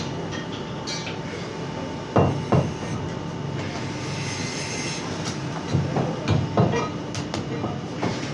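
Goat meat being trimmed with a knife over a wooden butcher's block: a few sharp knocks, two about a third of the way in and three more in quick succession past the middle, over a steady mechanical hum.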